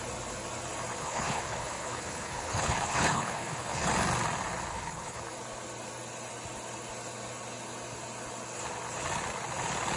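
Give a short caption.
A four-cylinder LEGO vacuum engine with a narrow-angle VR piston layout running under suction, its plastic pistons and crank clattering steadily. Its sound swells louder several times.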